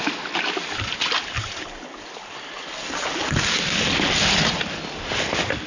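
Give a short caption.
Tall grass swishing and rustling as someone pushes through it on foot, with scattered footfalls and brushing knocks.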